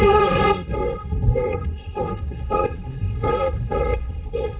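Car horns honking: a long held blast that cuts off just under a second in, then a run of short two-note toots, about two a second.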